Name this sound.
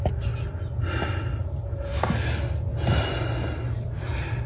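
breathing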